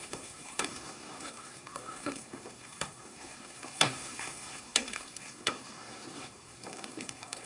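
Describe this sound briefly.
A wooden spatula stirring cassava leaves through boiling coconut milk in an aluminium wok.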